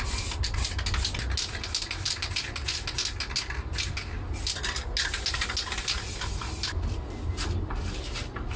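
Aerosol spray paint cans hissing in many quick, irregular short bursts as paint is sprayed onto a canvas, with a steady low hum underneath.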